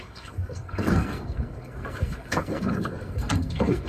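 Sea water lapping and slapping against a small boat's hull, with a few irregular knocks.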